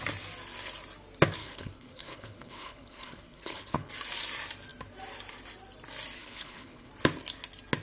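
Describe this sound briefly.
A hand rubbing and squishing butter with icing sugar, salt and instant coffee in a bowl, creaming them together. The mix scrapes against the bowl's sides, with frequent irregular small knocks.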